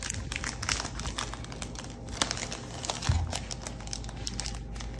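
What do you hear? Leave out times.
Foil trading-card pack wrapper crinkling and crackling in irregular bursts as it is handled and opened.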